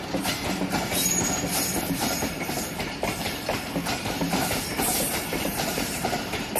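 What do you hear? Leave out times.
Passenger train coaches rolling past at close range, their steel wheels clattering steadily over the rail joints in a continuous clickety-clack.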